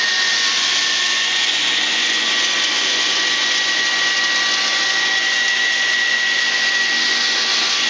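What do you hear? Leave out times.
Sanitaire SC886 commercial upright vacuum switched on.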